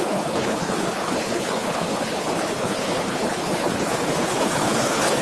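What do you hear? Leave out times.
Steady rush of water pouring into a canal lock chamber through its sluices as the lock fills.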